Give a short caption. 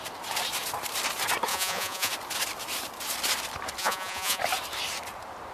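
Two dogs play-wrestling in snow.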